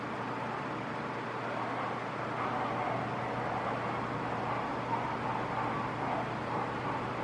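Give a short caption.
Arno X-Treme 9 (VE90) 40 cm nine-blade fan running at a low speed: a steady airy whoosh with a low motor hum underneath.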